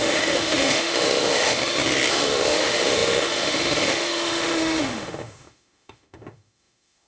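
Electric hand mixer beating cream cheese cheesecake batter in a bowl: a steady motor whine over the churning of the beaters. About five seconds in it is switched off and winds down, followed by a few light knocks.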